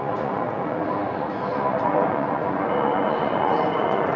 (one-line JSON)
{"title": "West End Colony, Block A, Moti Bagh, New Delhi, Delhi, India - 07 West End", "date": "2016-01-26 17:56:00", "description": "The calm ambiance of a West End Colony with planes flying above it.\nZoom H2n + Soundman OKM", "latitude": "28.57", "longitude": "77.16", "altitude": "246", "timezone": "Asia/Kolkata"}